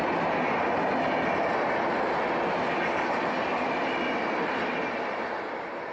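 Express train of LHB passenger coaches running past at about 110 km/h: a loud, dense, steady rush and rattle of wheels on the rails. It fades over the last second or two as the final coach goes by.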